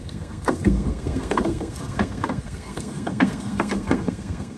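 Small open fishing boat (panga) on the sea: a steady low rumble with irregular knocks and slaps against the hull.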